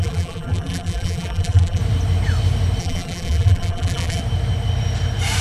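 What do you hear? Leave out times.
EMD GT42 diesel-electric locomotive approaching slowly, its engine running with a steady low drone that grows slightly louder.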